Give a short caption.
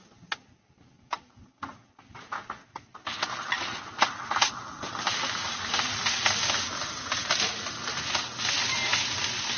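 Metal spoon scraping and tapping in a bowl as washed, over-cooked rice is scooped out.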